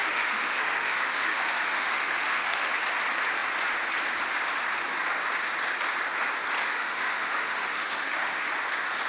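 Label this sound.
audience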